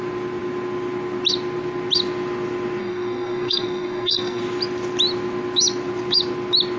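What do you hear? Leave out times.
Newly hatching chick peeping from inside a pipped chicken egg.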